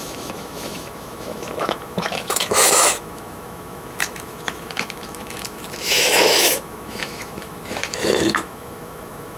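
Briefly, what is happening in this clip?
Close-miked eating.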